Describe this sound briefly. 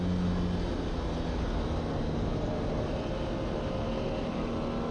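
In-car sound of a racing MGB's four-cylinder B-series engine at full throttle. Its pitch climbs through each gear and drops back at every gear change.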